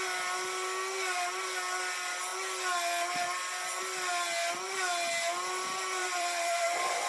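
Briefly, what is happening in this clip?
Homemade spindle sander, a sanding drum driven by an angle grinder mounted under the bench, running with a steady whine and the rasp of sanding as a thick wooden beam is pushed against the drum. The whine sags in pitch and recovers over and over as the wood presses on the drum and loads the motor.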